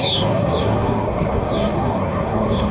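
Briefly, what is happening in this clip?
Common blackbird singing.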